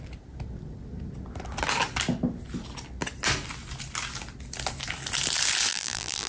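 Plastic wrapper of a trading-card pack being opened: a few light clicks and handling taps, then steady crinkling from about four and a half seconds in as the wrapper is torn open.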